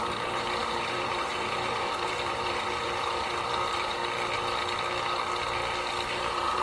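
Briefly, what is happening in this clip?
Refrigeration vacuum pump running steadily as it evacuates a heat pump's refrigerant system, the vacuum still coming down at around 1,600 microns.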